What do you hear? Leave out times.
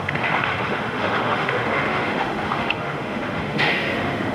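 Pool water sloshing and splashing around a camera held at the waterline, with wind buffeting the microphone.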